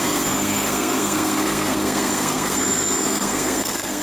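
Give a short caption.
Einhell GC-EM1030 electric lawnmower running and cutting grass: a steady motor hum with a high whine, which sags briefly now and then under load. The motor turns freely after a seized bearing was dealt with, and the mower cuts normally.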